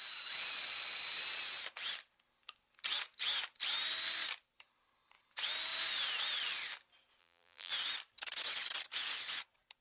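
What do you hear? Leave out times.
Cordless drill running on a 3D-printed plastic part.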